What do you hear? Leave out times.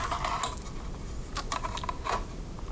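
Scattered small clicks and brief scrapes of a switching power supply's aluminium sheet-metal case and screws being handled as the cover is unscrewed and lifted off.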